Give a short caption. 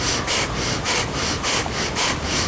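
Kapalabhati breathing.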